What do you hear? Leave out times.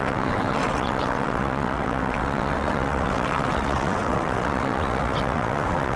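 Outdoor street ambience: a steady rush of distant traffic, with a few faint, short bird calls over it.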